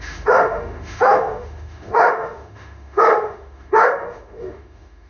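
A dog barking in short, separate barks, about six of them at roughly one a second, the last one faint about four and a half seconds in.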